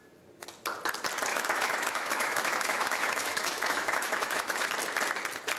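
Audience applauding, starting a little under a second in and dying away near the end.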